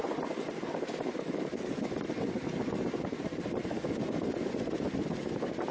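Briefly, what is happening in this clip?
Ceiling fan serving as a model helicopter's rotor, running with a steady, rattly mechanical clatter.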